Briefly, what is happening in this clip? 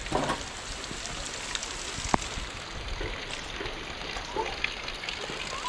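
Steady rain falling.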